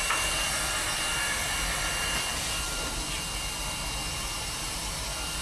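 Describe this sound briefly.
Sharp EC-KR1 paper-pack cordless stick vacuum running at full suction.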